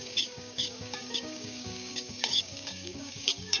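Chopped carrots and onions sizzling in a pot over hot coals while being stirred, a steady frying hiss with many small crackles and utensil scrapes.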